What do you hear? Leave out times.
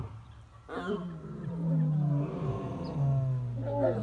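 Lions roaring.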